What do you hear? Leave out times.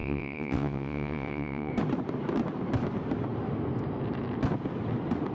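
Fireworks display.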